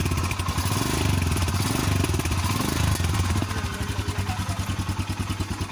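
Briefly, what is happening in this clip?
Royal Enfield Himalayan's single-cylinder engine running just after a restart, with its air filter out of the open airbox because water got into the filter.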